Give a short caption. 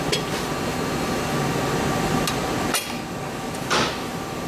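Steel clutch collapse tool clinking against the CVT primary clutch as it is hooked on and set in place: a few sharp metallic clicks and knocks.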